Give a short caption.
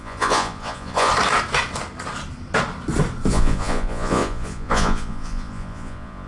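Hockey card packs and boxes being torn open by hand, with the wrapper crinkling and cards shuffled and handled: an irregular run of short tearing and crackling noises, louder in a few spells.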